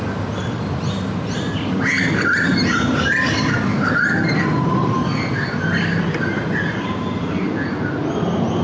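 Birds chirping in the background over a steady low hum, with a busy run of short chirps from about two to four and a half seconds in.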